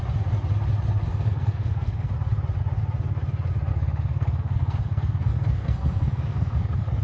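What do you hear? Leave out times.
Single-cylinder diesel engine of a loaded công nông farm truck running steadily with a fast, even chug as the truck drives along.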